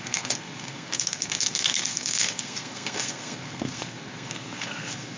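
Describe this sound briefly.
Foil trading-card pack wrappers crinkling and tearing as packs are ripped open and handled, in three bouts of loud rustling.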